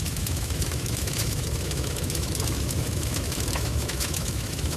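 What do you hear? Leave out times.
Wood fire blazing: a steady low rush of flames with frequent sharp crackles and pops from the burning wood.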